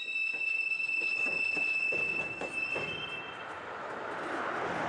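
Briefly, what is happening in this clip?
Freight cars rolling through a hump classification yard.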